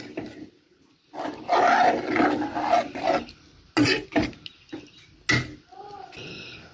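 A metal spoon stirring fish curry in a metal pot: a rough scraping stretch lasting about two seconds, then a few sharp clinks of the spoon against the pot.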